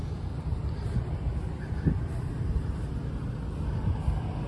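Uneven low rumble of wind buffeting the microphone outdoors.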